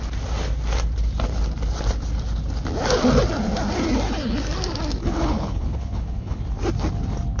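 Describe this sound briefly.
Polyester tent floor fabric rustling and scraping in short bursts as it is pulled and handled by hand, over a low steady rumble.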